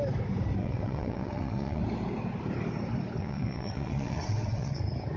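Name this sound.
bus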